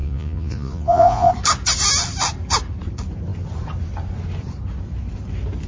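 Young American bully puppies vocalising at play: a short high-pitched puppy squeal about a second in, then a few sharp yaps over the next second.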